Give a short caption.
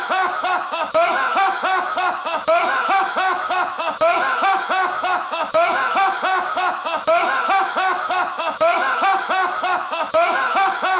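A man's deep, hearty laughter going on without a pause, in rapid repeated ha-ha pulses.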